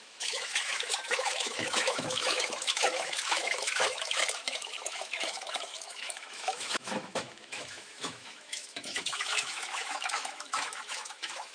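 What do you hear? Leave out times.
Peas being sorted on a metal tray, with scattered light clicks and rattles.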